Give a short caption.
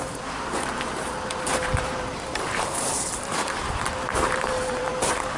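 Footsteps crunching on gravel, with a faint steady buzz underneath throughout.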